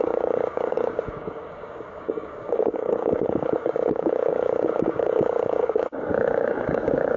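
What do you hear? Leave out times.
Muffled underwater sound picked up by a submerged waterproof camera: many irregular knocks and clicks over a dull wash of moving water, changing abruptly a few times.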